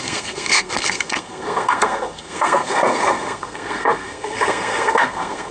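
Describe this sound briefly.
Gloved hands handling tools and metal parts under a car: scattered clicks, knocks and clinks with rubbing and rustling between them.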